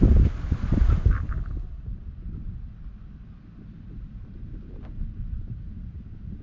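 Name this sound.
wind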